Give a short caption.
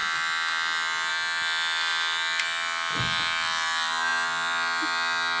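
Cordless dog grooming clippers running steadily with a quiet electric buzz while trimming the fur around a Bedlington terrier's mouth.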